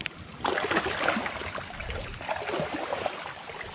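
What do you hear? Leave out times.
Boots wading through shallow water and mud, sloshing and splashing in uneven surges.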